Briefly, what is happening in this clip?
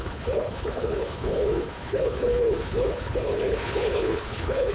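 A pigeon cooing.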